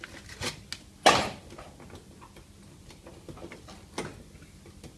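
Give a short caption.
Gloved hands fitting a self-adhesive sound-deadening sheet to the inner metal panel of a Mitsubishi Outlander door.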